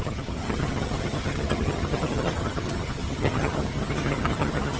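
Wind buffeting the microphone: a steady low rumble and rush, with a few faint clicks.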